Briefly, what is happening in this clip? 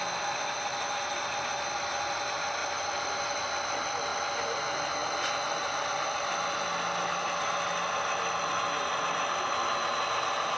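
Model railroad diesel locomotive running past with the steady sound of a diesel engine and a high, steady whine, as its train of passenger cars rolls by on the track.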